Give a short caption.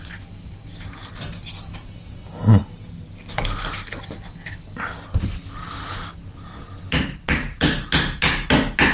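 Claw hammer driving in a small pine filler piece between spindle tops under a handrail, pinning it in place.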